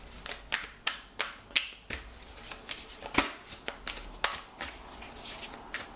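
A deck of tarot cards being shuffled by hand, overhand, giving an irregular run of sharp snaps and clicks, two or three a second.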